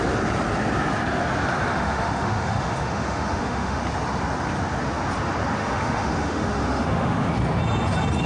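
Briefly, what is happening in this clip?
City street traffic.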